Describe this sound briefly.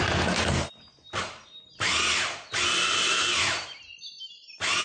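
Electric mini chopper run in a few short pulses.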